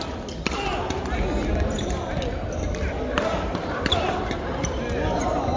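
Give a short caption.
Badminton rally sounds in a large gym: sharp racket-on-shuttlecock hits and thuds of players' feet on the wooden court, scattered irregularly, with chatter and calls from players echoing in the hall.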